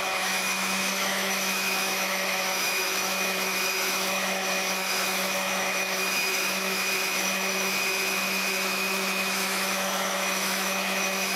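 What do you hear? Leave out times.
DeWalt random orbital sander running steadily under load, sanding the weathered teak of a sailboat toerail to strip the old finish.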